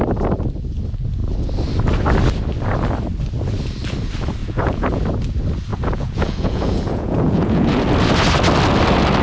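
Strong, gusting hill wind buffeting the microphone: a loud low rumble that surges and drops irregularly, turning into a steadier, fuller rush in the last couple of seconds.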